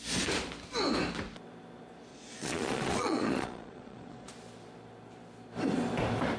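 Kung fu strikes delivered on a partner with sharp, forceful exhalations: three quick flurries of two blows each, about three seconds apart.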